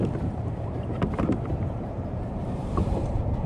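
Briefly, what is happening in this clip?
Wind buffeting the microphone and water lapping against a kayak's hull, a steady low rumble, with a few short knocks and clicks scattered through it.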